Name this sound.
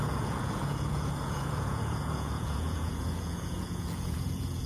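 vehicle engine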